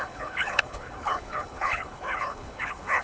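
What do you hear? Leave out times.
A pack of beagles baying as they run a rabbit's scent trail, with many short calls overlapping without a break.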